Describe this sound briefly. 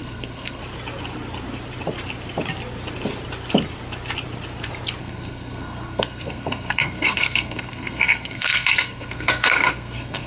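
Close-miked eating of Dungeness crab legs: shell being cracked and picked apart by hand, with chewing, heard as scattered small clicks and cracks.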